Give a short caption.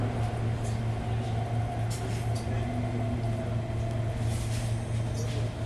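Commuter train heard from inside the carriage: a steady low hum with a faint whine above it and light rattles and clicks.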